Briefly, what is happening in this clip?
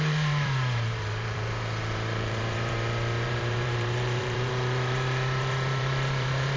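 Toyota Corolla Verso 1.6 petrol engine under steady throttle.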